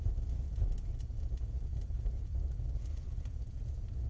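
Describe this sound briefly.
Steady low rumble with occasional light clicks and taps.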